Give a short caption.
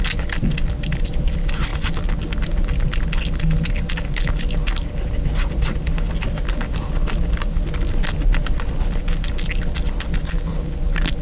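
Close-miked chewing and mouth sounds of a person eating, a dense run of small wet clicks and smacks.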